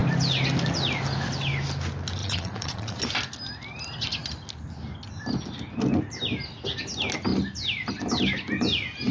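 Birds chirping in short, repeated falling notes, busiest near the start and again in the second half, over a low hum that fades out over the first few seconds. From about halfway, irregular sharp clicks and jingling of a keyring being handled.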